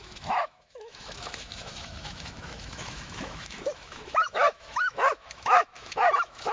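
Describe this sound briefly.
Several dogs barking and yipping in play while they run and splash through shallow floodwater.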